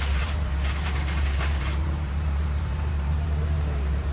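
Heavy truck's diesel engine running low and steady as the truck crawls over a rough dirt track, with two short bursts of hiss in the first two seconds.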